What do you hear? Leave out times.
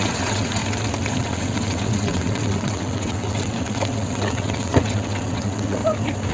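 Spoon stirring spaghetti through a thick sauce in a steel pan, with two light knocks of the spoon against the pan, over a steady low hum and hiss.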